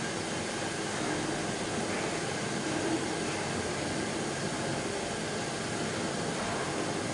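Handheld gas burner torch running steadily with an even, continuous hiss, its flame held on a polymer conveyor roller in a fire test.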